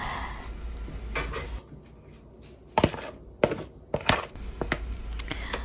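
A rice paddle scraping and pressing cooked rice in a foil aluminium tray, then about five sharp knocks in the second half as a plastic container of rice is tipped and tapped out over the tray.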